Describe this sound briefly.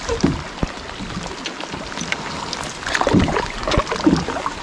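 Rain falling on a lake's surface with a steady hiss.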